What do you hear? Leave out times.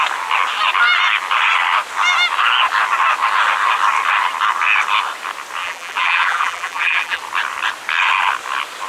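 A flock of flamingos honking and calling steadily.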